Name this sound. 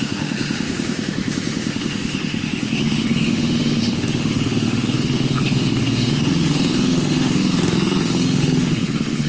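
engine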